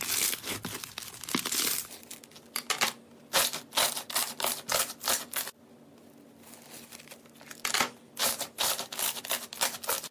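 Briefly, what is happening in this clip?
Hands squeezing and pressing slime, including a bead-filled floam: rapid crackling and popping as air pockets burst. It comes in quick runs of clicks.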